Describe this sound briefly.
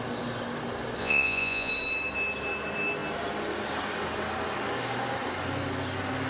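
Road traffic.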